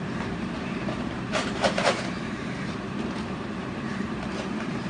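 Tic Tac mints rattling inside a large plastic dispenser box as it is tipped and shaken, a short burst about two seconds in, over a steady low hum.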